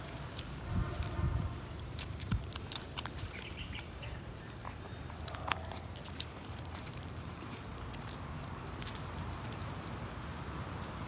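Puppies suckling at a mother dog's teats: many small, irregular wet clicks and smacks, with two sharper ones a little after the middle, over a steady low rumble.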